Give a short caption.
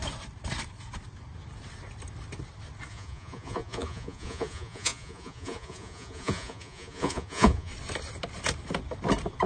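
Hands working on a car battery: irregular clicks, knocks and plastic rattles from fitting the battery insulator and the positive terminal's plastic cover.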